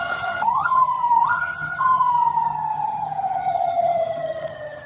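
Ambulance siren: a steady held tone breaks about half a second in into a quick upward whoop and a jump between two pitches, then winds down in a long, slowly falling wail. Low street rumble underneath.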